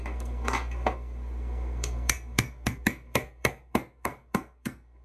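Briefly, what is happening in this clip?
Hammer tapping a pin punch to drive the ejector pin out of a Savage 720 shotgun's steel breech block: a few single taps.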